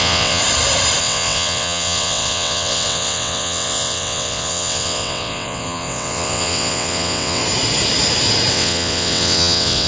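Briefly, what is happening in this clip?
Soko G-2 Galeb jet trainer's Rolls-Royce Viper turbojet running while the jet taxis. A high whine over a steady rush of noise.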